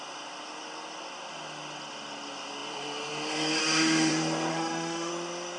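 A motor vehicle passing close by, its engine note slowly rising as it accelerates; it swells to loudest about four seconds in, then fades.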